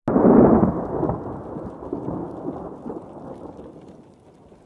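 A clap of thunder breaks in suddenly and rumbles away over about four seconds, and a second clap starts near the end.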